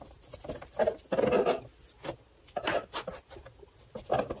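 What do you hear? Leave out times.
Bread knife sawing through a block of joined pan de sal dinner buns on a cutting board, with rubbing and scraping as a hand steadies the soft bread.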